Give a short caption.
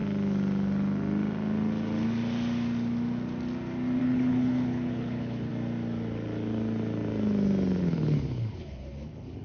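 Diesel pickup trucks doing burnouts: the engine is held at high revs while the rear tires spin and scrub on the pavement.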